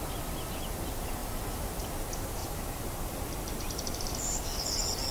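Outdoor rural ambience: a steady low background hiss with scattered faint high bird chirps, and near the end a quick run of ticks followed by a short high trill.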